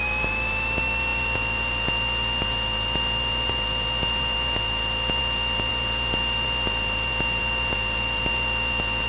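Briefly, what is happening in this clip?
Cabin noise of a Cessna 172N's four-cylinder Lycoming engine and propeller, running steadily under approach power with a constant rush of air.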